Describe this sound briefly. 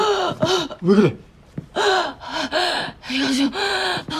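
A woman gasping and crying out in short, strained exclamations, again and again with brief breaks between.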